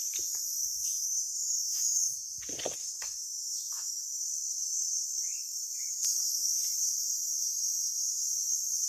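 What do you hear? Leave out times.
Insects chirring in a steady high-pitched chorus.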